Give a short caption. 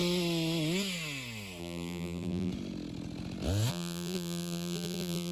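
Stihl two-stroke chainsaw cutting into the base of a thick standing trunk.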